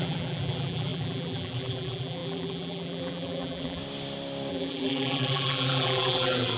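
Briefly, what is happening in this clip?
Two vehicles passing on the road, one after the other.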